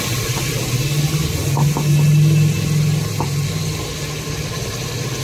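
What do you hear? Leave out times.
Wooden spatula stirring wet chole masala in a pressure cooker pot, the masala sizzling with the added water.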